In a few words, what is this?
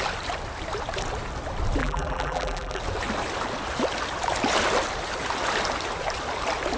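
water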